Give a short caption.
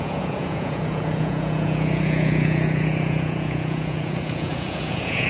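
Roadside traffic.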